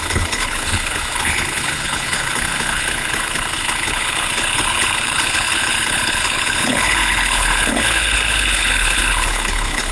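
Dirt bike engine idling steadily. It gets a little louder about six and a half seconds in, with two short knocks around then.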